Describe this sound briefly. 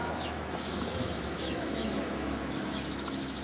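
Small birds chirping and twittering in quick, repeated short calls over a steady low background noise.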